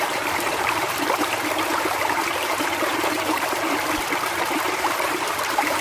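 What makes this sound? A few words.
stream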